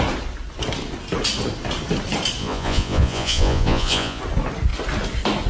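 Footsteps of a person walking, with knocks and rustle from a hand-held camera being carried.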